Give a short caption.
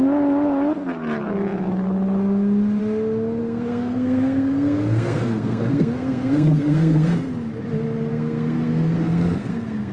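Big-turbo Ford Barra inline-six in a manual FG Falcon XR6 Turbo ute pulling hard under full throttle, heard from inside the cabin. Its pitch climbs in long sweeps and drops back several times as the gears change.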